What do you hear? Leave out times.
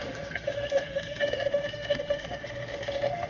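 Water running from the push-button spigot of a plastic water dispenser tank into a cup.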